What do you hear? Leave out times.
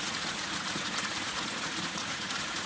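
Spring water pouring steadily from a small pipe into a 5-gallon plastic water jug, mixed with the spring's runoff trickling over rocks.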